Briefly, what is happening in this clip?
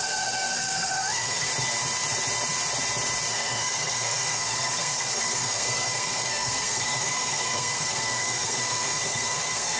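KitchenAid Professional 5 Plus stand mixer motor running steadily, its beater whipping thick soap frosting in a steel bowl.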